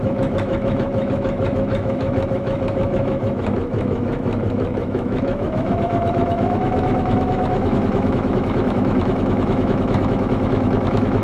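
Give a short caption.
Pfaff Creative computerized embroidery machine stitching steadily at speed, a fast needle clatter over a motor whine that steps up and down in pitch as it changes speed.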